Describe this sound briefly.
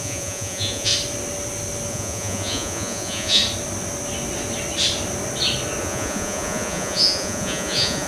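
Small garden songbirds giving short, high chirps and call notes, a dozen or so scattered irregularly, over a steady low background rumble.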